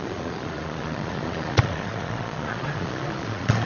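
Two sharp smacks of a volleyball being struck during play, nearly two seconds apart, over a steady low hum.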